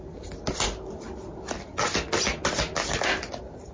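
A deck of oracle cards handled and shuffled by hand: one sharp card snap about a second in, then a run of quick card clicks and flicks near the end, the last the loudest.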